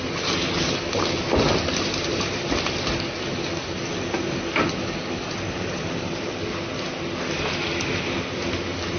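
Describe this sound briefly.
Shallots and sliced ginger frying in oil in a clay pot with a light, steady crackling sizzle, stirred by a wooden spatula that knocks against the pot a few times.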